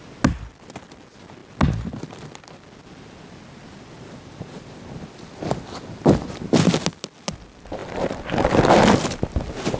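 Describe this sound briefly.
Rinaldi Calabria axe chopping into a rotted fallen log.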